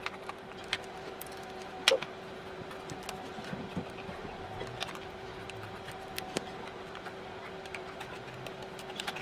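Small scissors snipping clear tape on a plastic compact lid: scattered faint clicks and snips, the loudest about two seconds in.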